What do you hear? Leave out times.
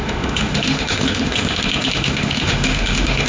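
Fast touch-typing on a Ferris Sweep split keyboard with Kailh Choc Brown low-profile tactile switches.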